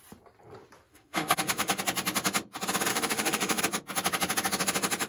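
Pneumatic air hammer rattling in rapid strikes against the steel door sill of a Model A roadster body. It runs in three long bursts with two short breaks, starting about one and a half seconds in. The sill is being hammered into line with the body where a hammer and dolly can't be used.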